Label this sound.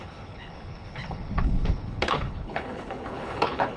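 hand tools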